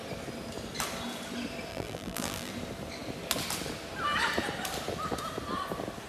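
Badminton rally: racket strings striking the shuttlecock, several sharp hits about a second or two apart, over the low hum of a large hall.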